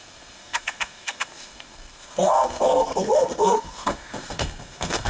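A short wavering cry, like a yelp or animal-like call, a little past halfway, among scattered light clicks and knocks.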